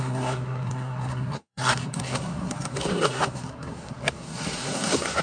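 Steady low hum inside a car cabin, with scattered rustling and short zipper-like strokes as things are handled. The sound cuts out completely for a moment a little under two seconds in.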